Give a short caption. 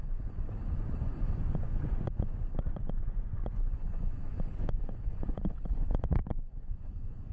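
Riding wind buffeting a bike-mounted action camera's microphone, a steady low rumble, mixed with frequent knocks and rattles from the mountain bike rolling over a rough dirt road.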